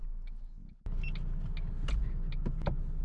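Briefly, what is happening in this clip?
Car engine and road rumble heard from inside the cabin while driving, the engine's pitch rising and falling as the car pulls away and picks up speed.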